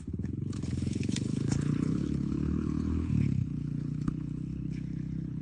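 Dirt bike engine held at high revs while its rear wheel spins in mud, throwing roost; the engine note dips and recovers a little over three seconds in.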